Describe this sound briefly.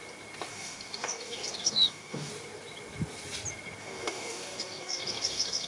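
A small songbird singing: a brief phrase of quick high notes.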